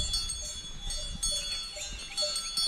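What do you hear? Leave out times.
Bells worn by grazing livestock clanking irregularly and continuously, many overlapping metallic tones.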